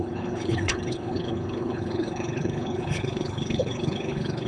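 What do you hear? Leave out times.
Steady hum of a boat engine running.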